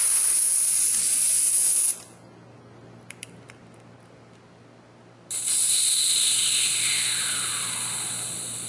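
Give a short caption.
Compressed air hissing out of a Fox TALAS fork's IFP chamber through a DIY needle-and-set-screw charging tool as the chamber is deflated. A click.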